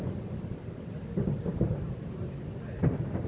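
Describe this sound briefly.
Distant aerial fireworks shells bursting in quick succession.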